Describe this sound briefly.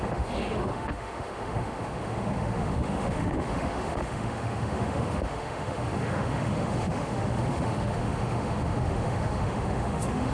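Steady low road and engine rumble of a car being driven, with wind noise.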